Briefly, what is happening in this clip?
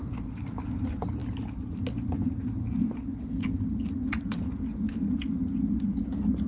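Wood campfire burning: irregular sharp crackles and pops from the burning logs over a steady low rumble that grows slightly louder.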